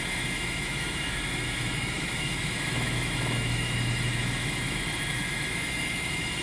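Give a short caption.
Cabin noise of a Eurocopter EC120 Colibri helicopter in formation flight: a steady whine of several high tones over a low rotor rumble that swells a little now and then.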